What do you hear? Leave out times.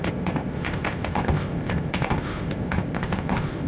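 Computer keyboard typing: irregular keystrokes as an email address is entered, over a steady low hum.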